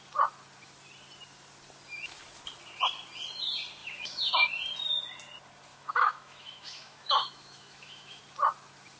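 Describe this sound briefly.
Javan pond heron calling.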